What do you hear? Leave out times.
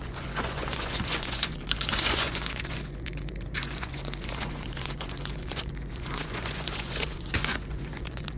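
Clear plastic bag crinkling and rustling as it is handled and opened by hand and a cotton T-shirt is drawn out of it. The rustling is irregular.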